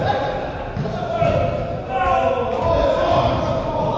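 Footballers shouting and calling to each other, their voices echoing in a large indoor sports hall, with dull thuds of the ball being kicked.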